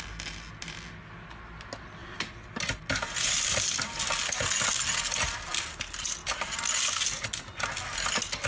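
FUMA FA-560 automatic screw feeder shaking small steel screws along its vibrating rail: a few sharp clicks, then from about three seconds in a dense, high-pitched metallic rattle and clinking as the feeder runs to refill the rail after a screw is taken.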